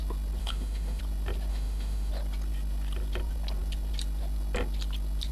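Close-miked eating: a person chewing food with irregular small mouth clicks and ticks, over a steady low hum.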